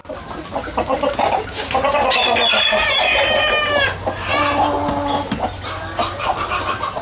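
A flock of white Australorp chickens clucking, with a long drawn-out call from about two seconds in that lasts nearly two seconds and drops in pitch at its end, then another shorter held call.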